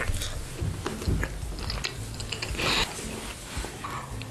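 Close-miked biting and chewing of a sprinkle-covered sponge cake: scattered small crunches and crackles, with a louder crunch about three seconds in.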